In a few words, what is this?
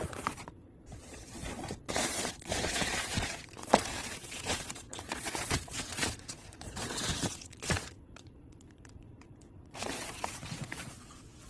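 plastic packaging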